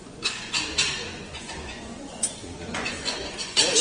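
A quiet, indistinct voice with several short, soft clicks and rustles close to the microphone.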